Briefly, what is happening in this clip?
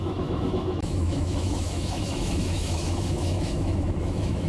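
Diesel train running along the track, a steady loud rumble of the engine and wheels on the rails with some clatter over the rail joints.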